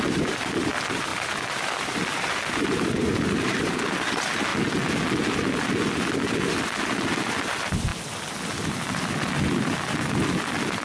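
Steady rain falling, with low rolling rumbles of distant thunder coming and going through most of the stretch in a mild thunderstorm.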